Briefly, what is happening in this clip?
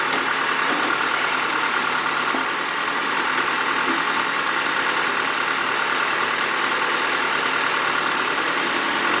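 Tractor-loader-backhoe engine running steadily while the backhoe arm is worked.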